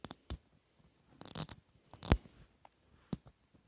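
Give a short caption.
Hands tearing and peeling the thin plastic wrapper off a plastic toy capsule ball: scattered crackles and short rips.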